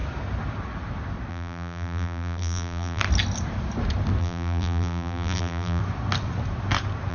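Two dogs tugging and chewing at a plush dog toy: scattered sharp clicks and jingles from about one and a half seconds in, over a low steady rumble.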